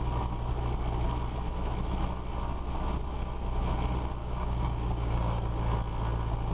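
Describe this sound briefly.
Cessna 172S's four-cylinder Lycoming engine, heard from inside the cabin, running steadily at raised run-up RPM with no change in pitch. It is being held up for about a minute to clear a magneto that checked rough.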